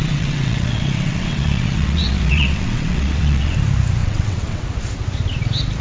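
An engine running steadily off-screen, a low hum that drops slightly in pitch about halfway through, with a few faint high chirps over it.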